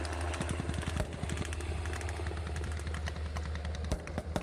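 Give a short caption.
UH-60 Black Hawk helicopters landing and lifting off: a steady, heavy rotor and turbine drone. Many sharp cracks, irregularly spaced and louder than the drone, break through it all the way.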